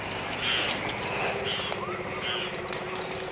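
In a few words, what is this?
scissors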